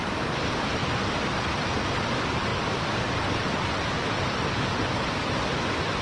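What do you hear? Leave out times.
Steady, unbroken rushing of water.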